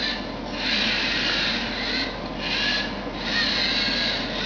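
LEGO Mindstorms NXT robot's servo motors whirring through their gears in several short runs with brief pauses between, as the robot drives and turns to scan for obstacles.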